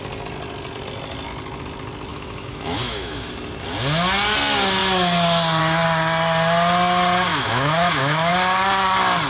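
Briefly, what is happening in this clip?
Gas chainsaw revving to full throttle and cutting into a pine trunk, its pitch sagging a few times as the chain loads in the cut.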